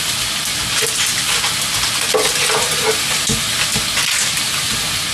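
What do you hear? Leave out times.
Chef's knife slicing an onion on a wooden cutting board.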